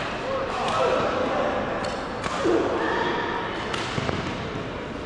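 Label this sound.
badminton racket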